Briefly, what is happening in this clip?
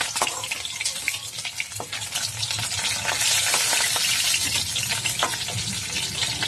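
Mustard oil sizzling and crackling in a metal wok as fried fish pieces are lifted out with a spatula, with short taps and scrapes of the spatula against the pan.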